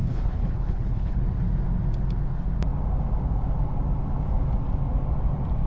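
Steady low rumble of a car's engine and tyres on the road, heard from inside the moving vehicle, with one brief click just after two and a half seconds in.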